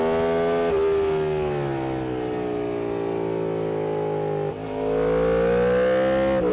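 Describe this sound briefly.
Yamaha MT-10's crossplane inline-four breathing through an Austin Racing aftermarket exhaust, ridden hard: the revs climb in pitch under acceleration and drop sharply at each gear change. This happens several times, with the engine easing and falling in pitch in between.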